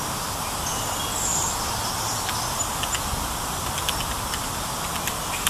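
Steady low outdoor rumble, with faint short high bird chirps and scattered small ticks over it.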